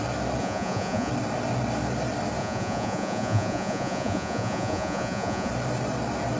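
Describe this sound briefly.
Pressurised kerosene (Primus-type) stove burner running, a steady, even rush of flame noise with no breaks.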